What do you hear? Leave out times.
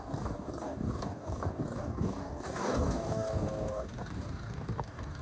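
1940 Ford 9N tractor's four-cylinder flathead engine idling steadily.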